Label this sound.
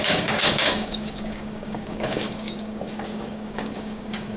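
keys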